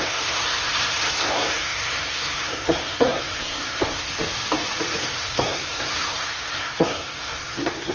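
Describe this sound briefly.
Chicken pieces sizzling as they are sautéed in a pan, stirred with irregular scrapes and knocks of the utensil against the pan. The sizzle slowly gets quieter.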